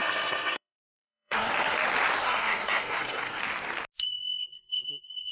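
Applause in two bursts, the first ending about half a second in and the second starting shortly after a brief silence and lasting about two and a half seconds. Then a single bright chime is struck and rings on, slowly fading.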